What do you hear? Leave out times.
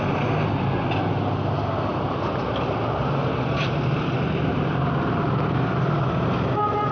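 Steady engine and road rumble of a moving city bus heard from inside.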